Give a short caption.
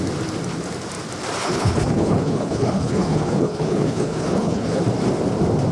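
Thunderstorm: heavy rain with long, continuous rolling thunder, a deep rumble throughout.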